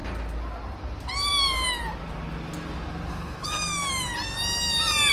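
Kittens meowing in thin, high-pitched voices: one falling meow about one and a half seconds in, then more meows from about three and a half seconds in, two of them overlapping.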